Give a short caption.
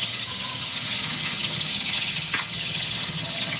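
Sliced onions sizzling as they fry in hot refined oil in a pressure cooker, with a metal ladle clicking and scraping against the pot as they are tipped in and stirred.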